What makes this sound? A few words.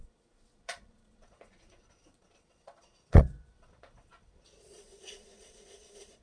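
cylinder hone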